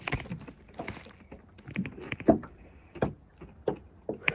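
Irregular knocks, thumps and rubbing on a fishing boat's deck, picked up up close by a camera that has fallen over. The loudest thump comes about two and a half seconds in.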